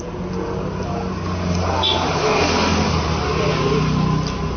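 A motor vehicle passes close by, its engine and road noise swelling about two seconds in and fading toward the end. A brief sharp click comes about two seconds in.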